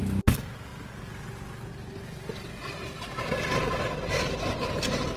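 Louder sound cuts off abruptly about half a second in, leaving a quiet, steady low rumble of outdoor background noise that grows slightly louder near the end.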